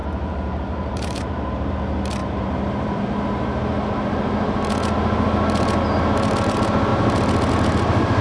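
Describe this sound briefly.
Class 67 diesel-electric locomotive's two-stroke V12 engine approaching with its train, growing steadily louder until it draws level.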